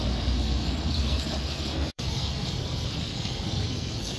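Steady outdoor background noise: a low rumble under a hiss, broken by a split-second gap about two seconds in.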